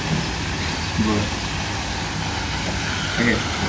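Steady hiss with a low rumble of outdoor background noise, under a few short spoken words.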